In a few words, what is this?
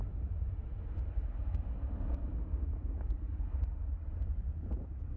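jet airliner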